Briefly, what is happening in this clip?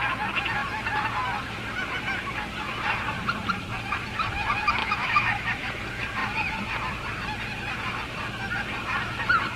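A large flock of wild geese calling, faint: an unbroken chorus of overlapping honks, with single louder calls standing out now and then.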